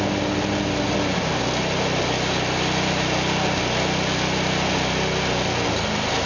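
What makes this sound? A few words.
snowblower engine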